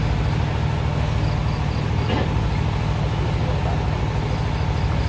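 Steady low engine rumble, running evenly.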